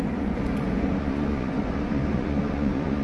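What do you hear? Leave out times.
Steady low hum of an underground station's ambience, ventilation and rail rumble, with a single sharp click late on.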